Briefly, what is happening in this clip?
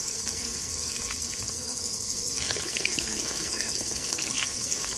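Steady, high-pitched chorus of insects.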